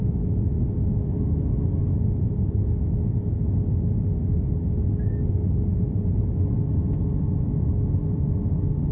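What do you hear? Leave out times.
Airbus A320 cabin noise heard from a window seat over the wing during descent: the steady roar of the jet engines and the rushing air, with a steady hum running through it.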